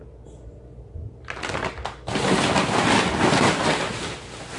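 Plastic bags rustling and crinkling as someone rummages through shopping. It is quiet at first, with a few soft handling knocks about one and a half seconds in, then a couple of seconds of continuous crinkling.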